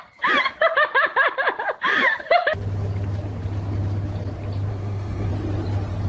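A woman laughing in quick, high-pitched giggles that cut off suddenly about two and a half seconds in; after that only a low steady hum with a faint hiss.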